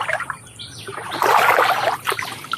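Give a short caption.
Water sloshing in a shallow stream.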